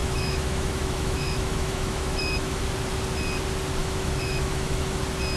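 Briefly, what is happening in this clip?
Steady static hiss from an analog FPV video link's audio channel.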